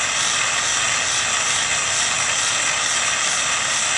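Jeweller's gas soldering torch burning with a neutral flame, a steady hiss as it heats a fluxed copper sheet.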